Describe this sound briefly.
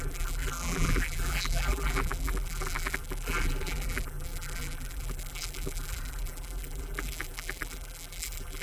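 Metal climbing gear (carabiners and quickdraws) clinking and scraping against granite during a lead climb, with many small clicks and knocks. A steady low rumble of wind runs on the microphone.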